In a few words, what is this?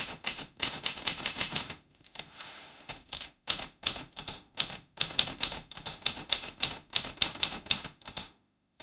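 typewriter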